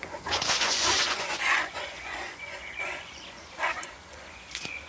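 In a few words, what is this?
dog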